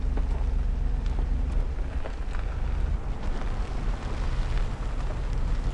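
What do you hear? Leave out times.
A vehicle driving on a gravel dirt road: a steady low rumble from the engine and tyres, with scattered crackle and pops of gravel under the tyres.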